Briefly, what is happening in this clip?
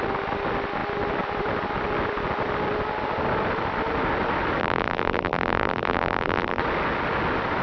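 Finwing Traveler RC plane in flight, recorded on board: the electric motor and propeller whine through loud, steady wind rush on the microphone.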